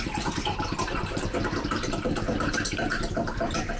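Liquid poured from a plastic bottle into a stemmed glass: a faint, continuous trickle as the glass fills.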